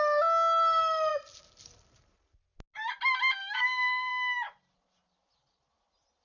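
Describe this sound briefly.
Rooster crowing.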